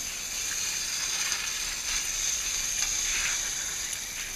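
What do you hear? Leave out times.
Steady hiss of an electric recumbent trike's tyres rolling and sliding on a wet, slushy road, with a few faint ticks.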